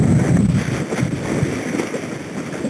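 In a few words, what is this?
wind noise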